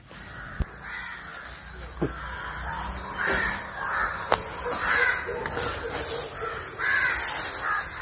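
Crows cawing faintly and repeatedly from about three seconds in, with a few sharp clicks.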